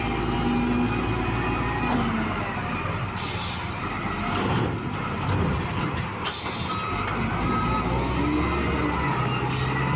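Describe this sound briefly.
LiuGong 848H wheel loader's diesel engine revving up and falling back in long swells as it works its bucket, loading iron ore into a dump truck.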